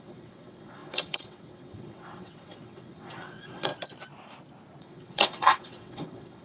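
Scattered sharp clicks of small plastic and metal parts being handled at a bench with test leads and a multimeter, in pairs about a second and a half, three and a half and five seconds in. The loudest comes about three and a half seconds in, as the multimeter's rotary dial is turned.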